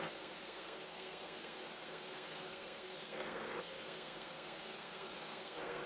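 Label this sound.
spray gun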